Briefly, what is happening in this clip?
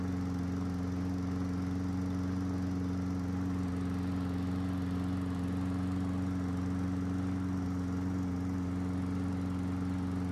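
Toro Recycler 22-inch mower's 190cc single-cylinder Briggs & Stratton engine running steadily at an even speed.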